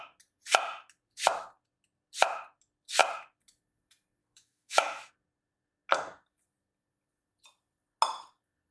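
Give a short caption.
A knife chopping food on a cutting board: about ten single, unhurried cuts at uneven spacing, each a short knock with a brief ring.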